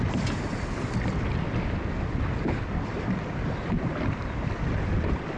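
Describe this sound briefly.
Wind on the microphone and choppy water lapping against the hull of a small drifting boat, with a few light knocks.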